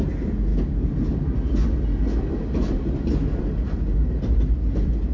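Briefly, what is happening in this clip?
Freight train of covered hoppers and open hoppers rolling past at close range: a steady, loud rumble of steel wheels on rail, with scattered clicks and clunks from the wheels and cars.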